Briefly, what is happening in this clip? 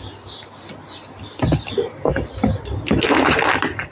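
Small birds chirping continuously, with scattered sharp clicks and taps close by as a grey squirrel handles peanuts on a wooden garden table.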